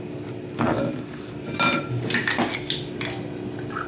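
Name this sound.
utensils on glassware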